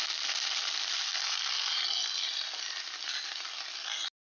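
Washed mustard greens sizzling loudly in hot mustard oil in a kadai, with a few light clicks at the start. The sizzle dies down over the second half as the wet leaves cool the oil, then cuts off abruptly near the end.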